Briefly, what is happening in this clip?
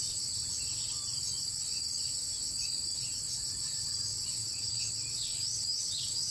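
Dense, steady chorus of insects, with many short, high chirps scattered through it.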